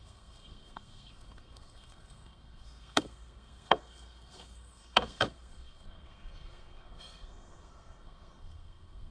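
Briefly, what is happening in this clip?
Fluted pastry wheel rolling and scraping through thin dough on a wooden board.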